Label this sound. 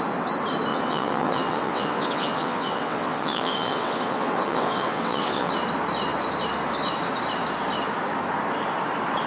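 bird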